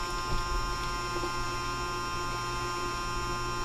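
Electric in-tank FiTech fuel pump in a 1977 Chevy C10 humming steadily as it primes with the ignition switched on, with a faint high electrical whine over it.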